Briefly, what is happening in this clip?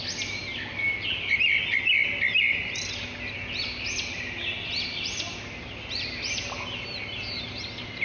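Small songbirds singing, quick high chirps and twittering phrases coming in clusters, over a faint steady hum.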